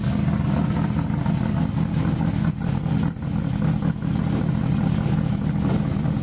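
Holden HDT Commodore Group C race car's V8 engine running at low revs with a deep, uneven rumble as the car creeps forward.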